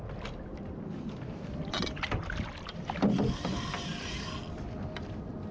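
Water slapping against the kayak's hull, with the clicks and knocks of the rod and reel as a school mackerel is wound in. The loudest knock comes about three seconds in, followed by a hiss for about a second and a half.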